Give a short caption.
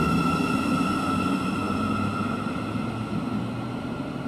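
Thameslink Class 700 Desiro City electric multiple unit running away along the platform.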